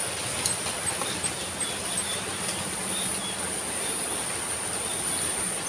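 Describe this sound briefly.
Open-air rural ambience: a steady high-pitched insect drone over a constant hiss, with a few faint, short bird chirps.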